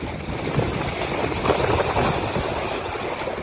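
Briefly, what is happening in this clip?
Small sea waves washing and lapping against shoreline rocks, a steady wash that swells and eases.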